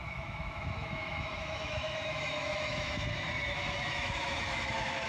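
Queensland Rail electric multiple-unit commuter train approaching, a whine of several steady tones growing steadily louder over a low rumble.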